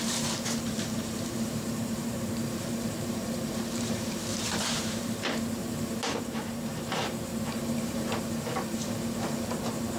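Clear plastic sheeting crinkling and rustling as it is handled and knelt on, with a few sharper crackles in the middle. Under it runs a steady hum.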